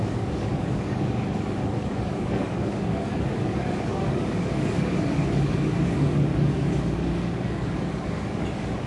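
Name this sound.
ice cream machine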